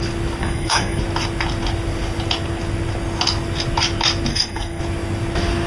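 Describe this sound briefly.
Small metal parts clicking and clinking as they are handled and fitted together.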